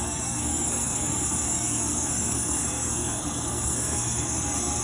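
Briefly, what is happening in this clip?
Steady outdoor background noise: a constant low hum under an even hiss, with no distinct events.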